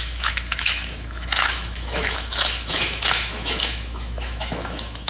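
Long knife cutting along the backbone of a bluefin tuna: a run of short crackling, scraping strokes as the blade works through flesh and against bone, over a steady low hum.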